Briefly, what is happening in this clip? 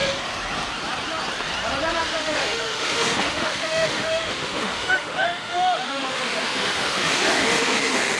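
Electric 1/8-scale RC buggies racing on a dirt track.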